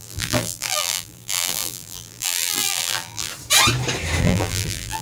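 Wide flat paintbrush scrubbing paint onto textured mixed-media paper in short scratchy strokes, with one louder rushing scrape of about a second near the middle.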